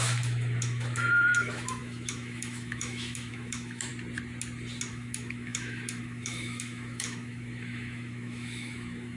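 A steady low hum under a quick, even run of sharp ticks, about three a second, that stops about seven seconds in.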